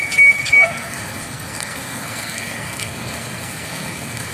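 A bird chirping rapidly several times in the first second, then a faint, steady hiss of the tamarind fish gravy boiling in a metal pot over a wood fire, with one small click about two seconds in.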